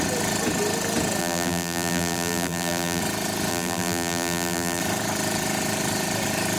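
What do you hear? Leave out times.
An engine running steadily at constant speed, with people's voices in the background.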